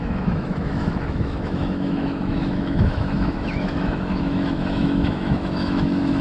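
A boat motor hums steadily, under wind and water noise.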